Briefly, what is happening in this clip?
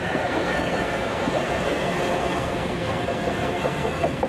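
Canadian Pacific double-stack intermodal freight cars rolling past close by: the steady rumble of steel wheels on rail, with the clickety-clack of wheels over rail joints.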